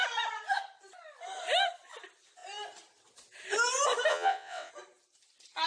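Teenagers laughing in several short bursts with quiet gaps between, a few spoken sounds mixed in.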